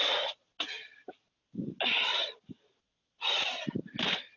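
A woman's hard, noisy breaths out from exertion, in three separate bursts each cut off abruptly, with a short thump near the end.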